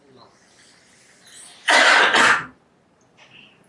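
A man coughs twice in quick succession about two seconds in, close to the microphone.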